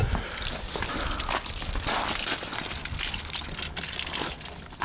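Water trickling and dripping off a boat's propeller onto gravel, poured on to wet the propeller shaft's water-lubricated cutlass bearing before the engine is started, with a few scattered crunches and knocks a little after two seconds in.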